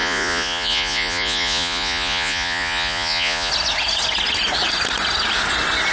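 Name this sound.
bicycle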